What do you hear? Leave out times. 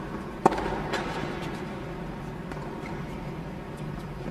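Tennis ball struck by rackets during a point.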